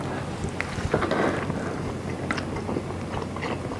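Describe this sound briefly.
A person biting into and chewing two pizza slices stacked together, a pepperoni slice and a buffalo chicken slice: a string of small, faint clicks from the mouth and food throughout.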